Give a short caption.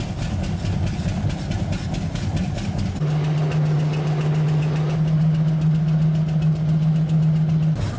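Engine of a veteran Cadillac running as it drives along, heard from on board.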